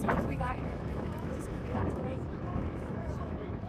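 Wind buffeting an outdoor phone microphone: a steady low rumble, with brief snatches of a voice in the first second.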